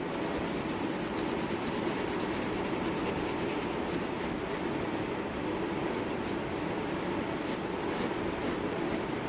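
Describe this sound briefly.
Pencil sketching on paper: the graphite lead scratching across the sheet in many short, quick strokes.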